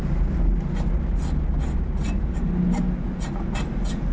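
Hand rivnut tool being turned to install a rivet nut in a bicycle frame's bottle cage mount: a string of small, irregular metallic ticks and rasps from the threaded mandrel and knob, over a steady low hum.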